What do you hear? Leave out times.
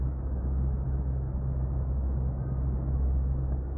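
Speedboat engine running steadily: a low, even hum with a rushing noise over it.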